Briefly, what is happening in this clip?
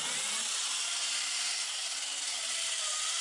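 Toy robot's small electric motor and plastic gearbox whirring steadily as it runs, its pitch dropping and climbing back up several times as the motor slows and speeds up again.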